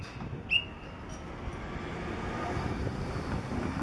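Low, steady rumble of a light truck driving past close by, growing louder toward the end as it passes. A brief high whistle tone sounds about a second in.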